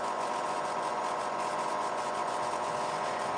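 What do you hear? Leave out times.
Air compressor running with a steady, even hum, supplying air to a paint spray gun.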